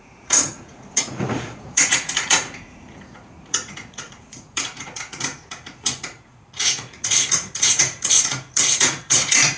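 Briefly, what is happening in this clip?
Hand ratchet wrench clicking in quick back-and-forth strokes as a nut is run down on a bolt. It comes in several spells with short pauses.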